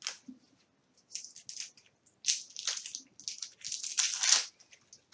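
Wax candles being twisted and pressed into a cut-glass candle holder, giving irregular short scraping and crunching noises.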